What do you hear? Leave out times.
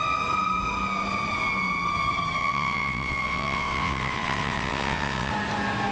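Fire truck siren holding one high tone.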